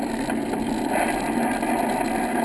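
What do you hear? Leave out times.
Steady, muffled rumble of riding over a brick-paved path, tyre noise and wind on the camera, with scattered small clicks and knocks from bumps.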